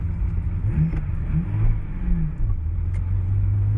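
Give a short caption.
Ferrari 365 GTB/4 Daytona's 4.4-litre V12 accelerating.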